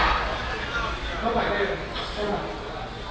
Qingdao E. Rd., Taipei City - Labor protest
Labor protest, Traffic sound
2 December 2016, 12:32